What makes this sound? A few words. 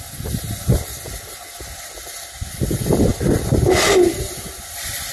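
steam locomotive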